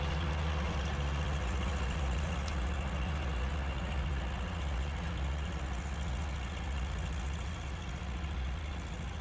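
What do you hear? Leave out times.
Massey Ferguson 265 tractor's four-cylinder diesel engine working steadily under load while pulling a three-furrow plough.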